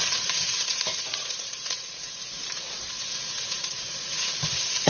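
Sliced ginger and garlic sizzling in hot olive oil in a stainless steel pot while a wooden spoon stirs them, with a few sharp knocks and scrapes of the spoon against the pot.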